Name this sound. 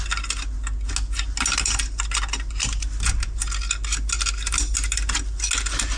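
metal tool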